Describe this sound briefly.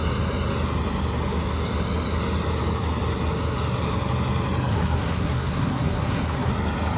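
Massey Ferguson 241 tractor's diesel engine running steadily, with a higher machine whine above it that slowly wavers in pitch.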